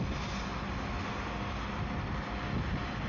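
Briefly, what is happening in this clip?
Heavy airport snow-removal trucks with front rotary sweeper brooms working snow off the pavement: steady, continuous engine rumble and sweeping noise.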